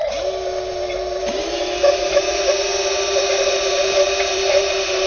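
Small electric motor of a toy RC wheel loader whining as it raises the bucket arm. The pitch rises quickly as the motor starts, again about one and a half seconds in, then holds steady.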